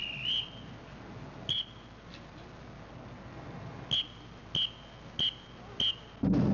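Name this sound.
whistle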